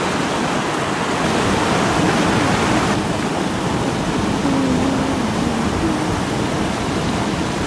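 Small rocky stream rushing and splashing over stones in a shallow cascade: a steady hiss of running water that drops a little about three seconds in.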